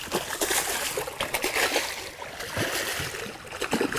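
A hooked bass splashing and thrashing at the water's surface during the fight, in a run of irregular splashes.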